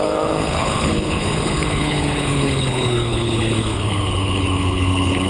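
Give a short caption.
A motor vehicle's engine running hard through a series of bends, its pitch repeatedly falling as it slows and rising as it accelerates.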